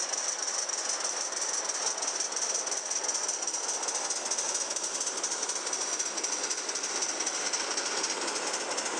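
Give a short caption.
A large-scale garden model train running along its track: a steady rattle of many coach wheels on the rails.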